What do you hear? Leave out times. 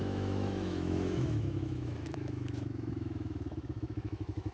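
Kawasaki KFX90 quad's small single-cylinder four-stroke engine running under way, its pitch rising and falling as the throttle is worked.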